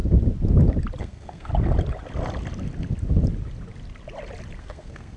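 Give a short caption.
Canoe paddling: wooden paddle strokes through lake water.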